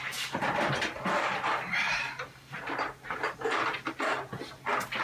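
Plastic PVC pipe fittings clattering and rattling in a plastic tub as they are rummaged through and carried, in a run of irregular knocks and rattles.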